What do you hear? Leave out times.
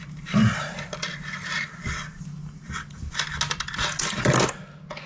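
Handling sounds of a fishing knot being pulled tight with pliers: the line creaks and rustles, with a few sharp clicks and scrapes.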